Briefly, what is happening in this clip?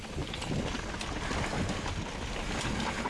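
Wind buffeting an action camera's microphone over the noise of a mountain bike riding a rough dirt singletrack: tyres on the ground and the bike rattling.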